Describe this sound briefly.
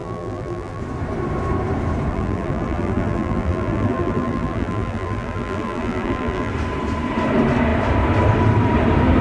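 Twin-engine Boeing 777 jet airliner climbing out on departure at takeoff power.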